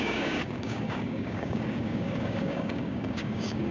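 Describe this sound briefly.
Steady rushing hum of a parked airliner's ventilation with a faint high whine, heard at the boarding door, under passengers' murmur.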